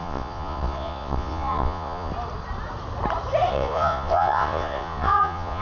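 Footsteps on asphalt, sharp knocks about two a second, with people talking in the background from about halfway through.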